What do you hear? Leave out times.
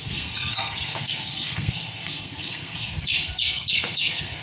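Birds chirping over and over in short, falling chirps, with soft low thumps and rustling from a chicken carcass being skinned and handled.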